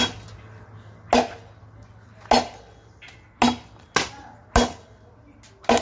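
Machete blows chopping into a wooden log: about seven sharp, separate strikes, roughly one a second at an uneven pace.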